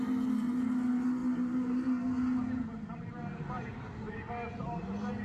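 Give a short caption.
Several autograss race cars running hard on a dirt oval, a loud engine note rising and falling in pitch as they lap.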